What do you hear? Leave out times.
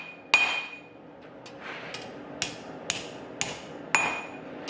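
Blacksmith's hand hammer striking hot mild steel on an anvil, drawing a tab down to its final thickness.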